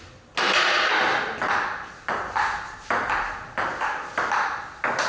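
Table tennis rally: the ball clicking sharply back and forth off the paddles and table, starting with the serve about half a second in and going on at a click every third to half a second. Each click has a short echo.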